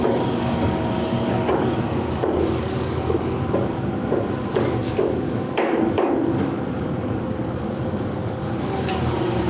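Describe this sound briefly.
Hammer blows on steel, as pins are driven at a Hitachi EX200 excavator bucket during a bucket change: sharp metallic clanks that ring, coming in irregular clusters. The excavator's diesel engine runs steadily beneath.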